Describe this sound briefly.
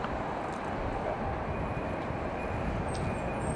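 Jet engines of a taxiing Boeing 767, a steady rumbling noise with a faint high whine.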